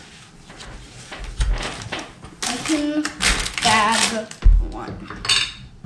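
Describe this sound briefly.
Lego pieces clicking and rattling on a wooden table.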